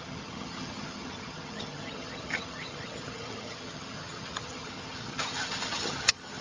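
Steady low mechanical hum from nearby machinery, with no engine running. About five seconds in comes a brief rattle, then a single sharp click as the motorcycle's ignition switch is turned on.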